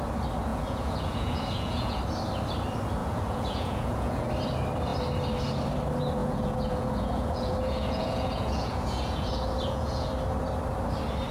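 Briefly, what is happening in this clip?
Birds chirping and calling at dawn: many short chirps.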